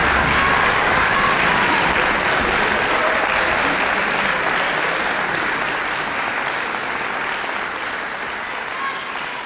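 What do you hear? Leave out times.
Concert-hall audience applauding steadily.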